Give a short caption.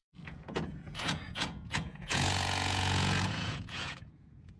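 Milwaukee M18 cordless impact wrench hammering on bolts held with thread locker, breaking them loose.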